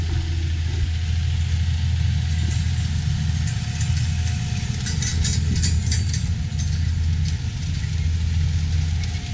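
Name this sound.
tractor engine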